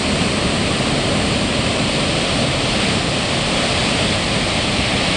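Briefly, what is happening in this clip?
Large ocean waves breaking and whitewater washing over rocks: a loud, steady rush of surf.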